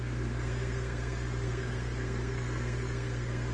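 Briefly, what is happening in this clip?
Aquarium pump running steadily.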